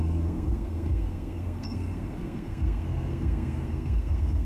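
Honda S2000's engine and tyres heard from inside the cabin while driving: a steady low rumble, with a couple of faint high ticks about two seconds in and near the end.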